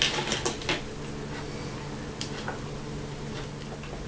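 A few faint clicks of small screws being picked out of a plastic tub and handled, most of them in the first second, then sparse light ticks over a low steady hum.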